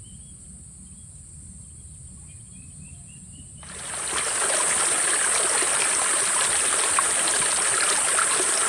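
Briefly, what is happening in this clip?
Small rocky stream rushing and splashing over stones.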